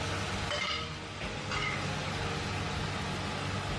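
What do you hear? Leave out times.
Pressure-cooked oxtail and beef being spooned from a pressure cooker into a hot wok, sizzling steadily, with a few sharp clinks of the spoon against the pot.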